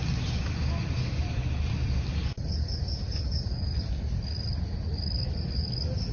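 Insects shrilling steadily at a high pitch over a steady low rumble, with a short high chirp repeating a few times a second after a brief break in the sound about two seconds in.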